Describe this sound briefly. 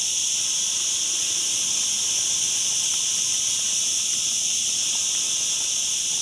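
Steady, high-pitched chorus of insects droning without a break.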